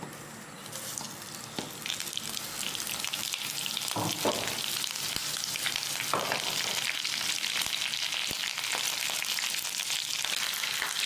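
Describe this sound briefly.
Fresh curry leaves frying in hot oil in a frying pan.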